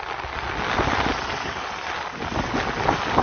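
Sea water rushing and splashing under the trampoline net of a Sunreef 80 sailing catamaran under way, with a few louder splashes in the second half. Wind buffets the microphone throughout.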